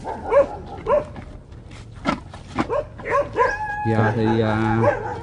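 Several dogs barking repeatedly at a passer-by, short barks every half second or so. About three and a half seconds in, a steady low drone lasts for about a second.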